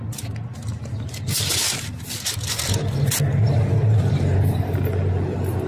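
A car engine running with a steady low hum that grows from about two and a half seconds in. Over it come a few short scrapes of a cleaver on a plastic cutting board, around one and a half seconds in and again a little later.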